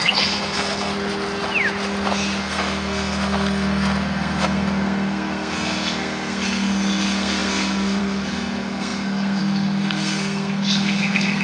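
Outdoor garden ambience: birds chirping now and then, one short falling call among them, over a steady low hum.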